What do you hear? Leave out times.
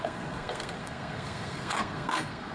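Metal camp cookware being handled: a dozen or so sharp clinks and knocks of tongs, pots and handles against a metal table, over a steady background hiss.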